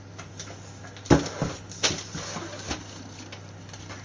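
A few short knocks and light rustles from craft materials being handled on a wooden table, the loudest just over a second in.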